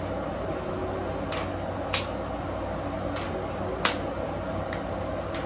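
Hair straightener (flat iron) clamping and working down sections of hair, its plates giving a sharp click about every second or so. A steady low hum sits underneath.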